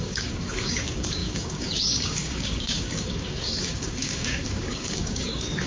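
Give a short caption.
Rain falling on a sandy gravel yard: scattered drops tick and drip over a steady low background.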